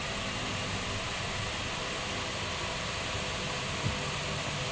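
Steady hiss-like background noise, with one soft low thump about four seconds in.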